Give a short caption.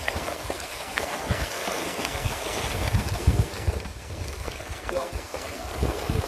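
Wind buffeting the microphone in irregular gusts over the steady wash of small sea waves.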